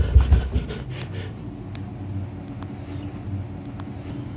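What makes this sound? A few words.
footsteps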